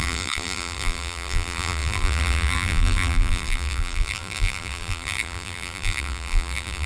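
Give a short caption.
Dog sled gliding over a packed snow trail: the runners make a steady scraping hiss, and the sled frame gives frequent small clicks and knocks.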